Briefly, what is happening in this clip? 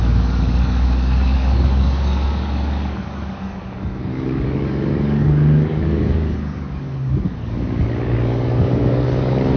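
Straight-piped diesel dump truck engines: a loud exhaust note that rises and drops in steps as the truck pulls through its gears.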